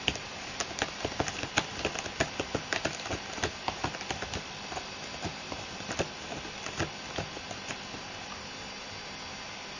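Irregular light clicks and crackles, several a second, from a cat working at a corrugated cardboard scratcher with its head down and a paw on it; the clicks thin out and stop about seven and a half seconds in.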